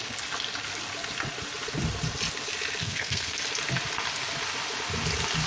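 Raw potato pieces frying in hot vegetable oil in a frying pan, a steady sizzle with fine crackling, as more pieces are set into the oil.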